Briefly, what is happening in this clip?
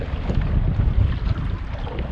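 Wind buffeting the microphone and choppy water lapping around the boat.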